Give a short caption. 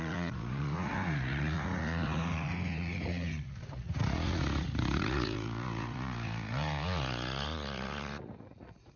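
Dirt bike engine revving hard on a motocross track, its pitch rising and falling with throttle and gear changes.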